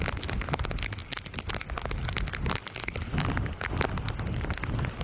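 Wind buffeting the microphone in a steady low rumble, with dense irregular crackling over it.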